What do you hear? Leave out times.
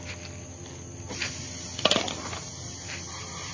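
Tyre plug-kit tools working a puncture in a car tyre's tread, giving scattered short clicks and scrapes.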